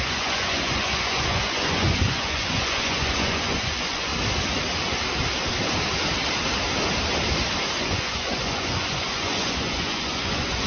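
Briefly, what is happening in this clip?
The Acquafraggia waterfall pouring down a rock face into its plunge pool, filmed up close: a loud, steady rush of falling water.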